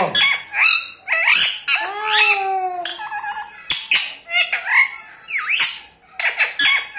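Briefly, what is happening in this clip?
Indian ringneck parakeet chattering and squawking in a long run of short, quick calls that sweep sharply up and down in pitch, with brief pauses between bursts.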